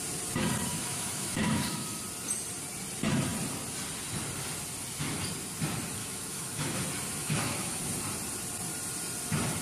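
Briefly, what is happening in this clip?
A C92K-series CNC fully-hydraulic forging hammer striking a red-hot workpiece in a closed die.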